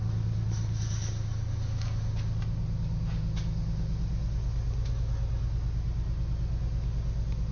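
A steady, low mechanical drone that stays even in pitch throughout, with a few faint clicks and taps over it.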